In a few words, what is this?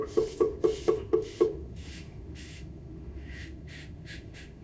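safety razor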